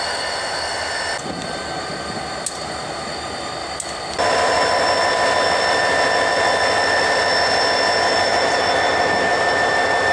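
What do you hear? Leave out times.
Diesel-hauled freight train rolling slowly past: a steady rumble with several sustained high squealing tones from the wheels.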